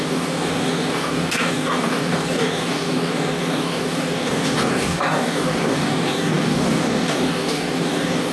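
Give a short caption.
Sharp metallic clicks and knocks, about eight spread across, as the sample canister and stirring paddle are handled on an RVA StarchMaster 2 viscosity analyser. Under them runs a steady mechanical hum.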